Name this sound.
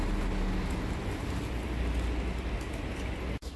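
cat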